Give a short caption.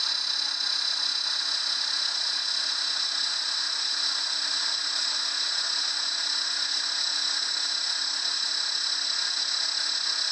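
Router spindle of a small CNC gantry mill running at high speed while milling an aluminium workpiece.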